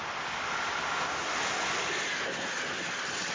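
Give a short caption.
Electric passenger trains passing close on a curve, with a steady loud rush of wheels on rail and clickety-clack. First a TER 2N NG double-deck regional train.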